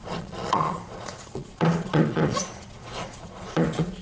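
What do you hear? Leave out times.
Hard plastic RO filter housings and membrane cartridges being handled: irregular rubbing, scraping and light knocks while their O-rings and stems are greased.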